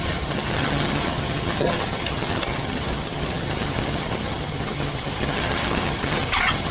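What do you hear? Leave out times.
A metal spoon scraping and clinking against a glass mixing bowl as sticky sesame-flour dough is scooped out, with handling of a parchment-lined baking tray as portions are set down and pressed.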